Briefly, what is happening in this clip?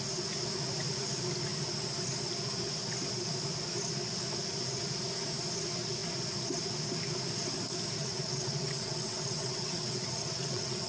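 Steady insect chorus, a continuous high-pitched buzzing drone that does not change.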